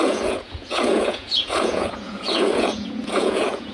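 A camel being hand-milked into a steel bowl already full of froth: squirts of milk hiss into the foam in a steady rhythm, a little more than one a second.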